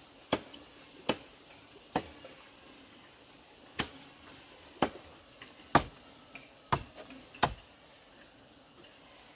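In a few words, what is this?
chopping tool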